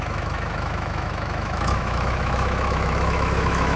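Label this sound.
backhoe engine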